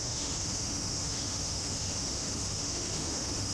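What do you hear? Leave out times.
Insects calling in the garden, a steady high-pitched drone that holds at one level, with a few faint short chirps over it.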